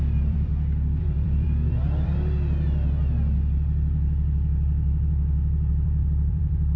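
Steady low engine idle, with an engine revving up and back down twice in the first half, during a mud recovery of a stuck Jeep Wrangler.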